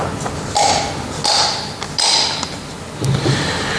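Three sharp metal knocks, each ringing briefly. They come from driving a bearing home into the steel barrel of a Heiniger shearing handpiece with the bearing tool.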